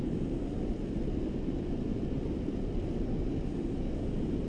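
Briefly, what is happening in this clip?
Wind from the paraglider's flight rushing over the handheld camera's microphone: a steady low rumble.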